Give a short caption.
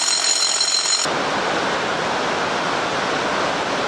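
Steady rush of the underground river echoing through the cave, an even roar of water.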